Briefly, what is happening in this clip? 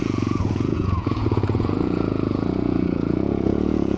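Enduro dirt bike engine running steadily while the bike is ridden over a rocky trail, with a few sharp knocks.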